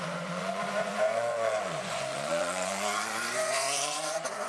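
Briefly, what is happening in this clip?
IndyCar race-car engine running at high revs.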